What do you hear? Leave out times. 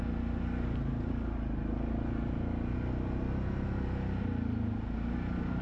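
ATV engine running on the move over a rough dirt trail.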